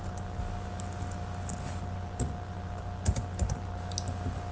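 Computer keyboard typing: scattered keystrokes in short runs, over a steady low hum.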